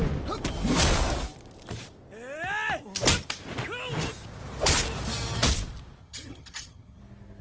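Action-film sound mix: a string of loud, sudden impacts, with shouting voices that rise and fall in pitch between them in the middle. Near the end it settles into a low, steady drone.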